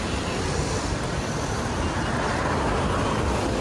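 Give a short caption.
City street traffic.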